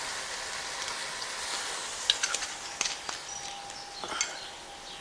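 Pineau des Charentes poured into a stainless steel pot of simmering veal escalopes and mushrooms: a faint steady hiss with a few light clicks.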